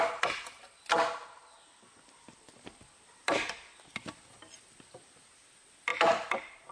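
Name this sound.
wood chopping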